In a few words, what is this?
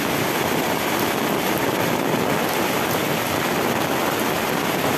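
rain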